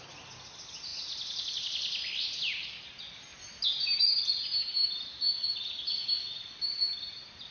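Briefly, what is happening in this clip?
Songbirds chirping and calling: quick high notes and short falling whistles.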